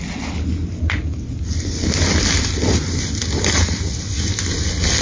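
Short-beaked echidnas rustling and crunching through dry grass and leaf litter as they forage, with one sharp click about a second in.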